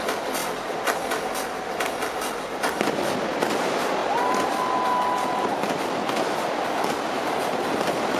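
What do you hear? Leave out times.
A large arena crowd cheering and whistling in a dense, steady roar.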